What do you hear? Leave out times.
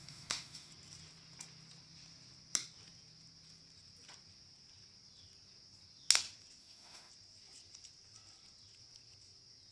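A handful of sharp pops and cracks from the charcoal fire and the maize cobs roasting over it.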